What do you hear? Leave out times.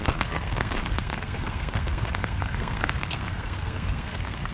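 Steady rain on wet paving and puddles: an even hiss speckled with many small drop ticks, over a constant low rumble.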